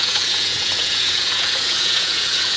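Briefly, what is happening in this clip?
Tap water running steadily into a stainless-steel strainer of quinoa and splashing through the grains as a hand scrubs them, rinsing off the yellow water that would leave the quinoa bitter.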